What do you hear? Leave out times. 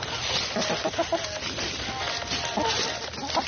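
Bare hands scraping and scooping dry soil around cassava roots, with chicken-like clucking several times over the scratching.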